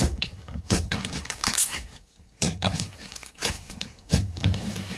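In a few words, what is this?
slime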